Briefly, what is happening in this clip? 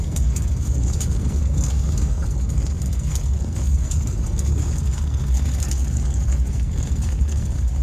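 A car driving slowly on a gravel road, heard from inside the cabin: a steady low rumble of engine and tyres, with gravel crackling and ticking under the tyres.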